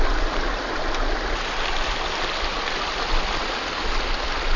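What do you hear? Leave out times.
Rushing mountain creek running steadily, an even rush of water.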